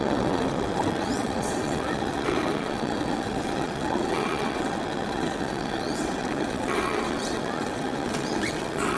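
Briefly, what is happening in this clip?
Outdoor background: a steady low hum and rumble.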